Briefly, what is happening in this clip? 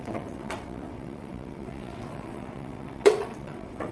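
Glass canning jars clinking and knocking against the pressure canner and each other as they are lowered in with a metal jar lifter: a scattering of short, sharp clinks.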